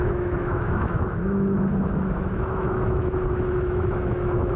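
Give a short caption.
Motorcycle engine running steadily at cruising speed, with a heavy rush of wind over a helmet-mounted camera's microphone.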